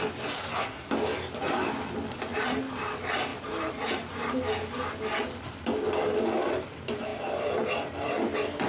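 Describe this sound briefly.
Spatula scraping and stirring thick, reduced milk around a nonstick frying pan in quick, irregular strokes. The milk has cooked down to a dense kheer.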